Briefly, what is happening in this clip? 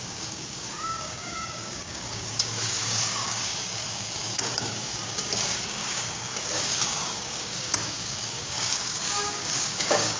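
Chicken mince sizzling in oil in a steel pot over high heat as it is fried (bhuna) for keema, while a spoon stirs and scrapes it, knocking against the pot at irregular moments.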